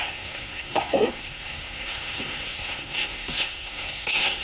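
Metal spatula scraping and stirring chili paste and egg around a wok over a steady sizzle of frying. A few strokes come at irregular intervals, and a sharp clack just after the start is the loudest.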